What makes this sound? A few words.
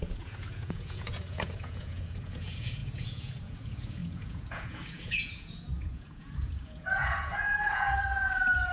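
rooster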